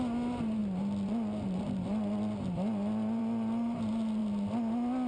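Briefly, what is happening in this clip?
Formula SAE race car's engine, close to the onboard camera, running hard around a track with its revs rising and falling through corners and straights.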